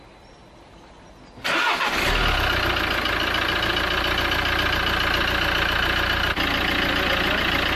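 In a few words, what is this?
car engine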